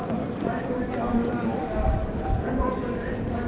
berlin: unter den linden/unterwasserstraße - the city, the country & me: kurdish demonstration
kurdish demonstration against arms transfer to turkey followed by police cars
the city, the country & me: april 10, 2011
Berlin, Germany